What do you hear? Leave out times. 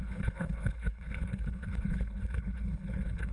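Mountain bike riding downhill over a rough trail, heard from a camera mounted on the bike: a steady rumble and rattle from the tyres and frame, with frequent small knocks over bumps.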